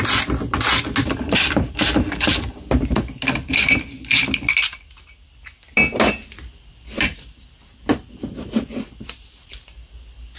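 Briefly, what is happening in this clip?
Steel hand tools clinking, knocking and scraping against the cast iron base of an antique meat slicer as pins and fittings are worked loose.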